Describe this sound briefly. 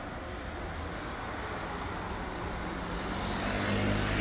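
Traffic noise with a motor vehicle passing close by.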